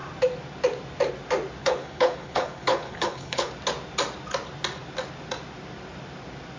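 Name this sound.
parrot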